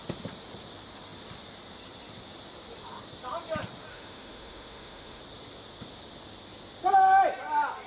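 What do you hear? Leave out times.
Scattered shouts and calls from football players and coaches over a steady hiss.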